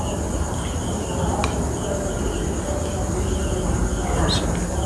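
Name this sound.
insects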